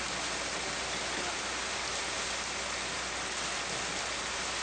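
Wet concrete pouring from a ready-mix truck's chute into a steel wheelbarrow pan, a steady rushing hiss with a low hum underneath.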